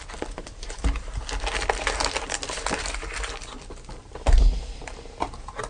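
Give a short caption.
Foil wrappers of 2017 Donruss Optic baseball card packs being torn open and crinkled, in repeated short bursts.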